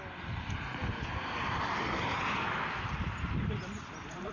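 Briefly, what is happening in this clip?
A vehicle passes on the highway.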